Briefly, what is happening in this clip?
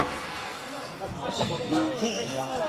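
Squash court in play: thuds of the ball and players' footsteps on the wooden floor, with people talking nearby through most of it.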